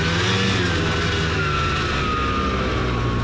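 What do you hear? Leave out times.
Taiga Varyag 550 snowmobile's two-stroke engine running while riding, its pitch rising and falling with the throttle.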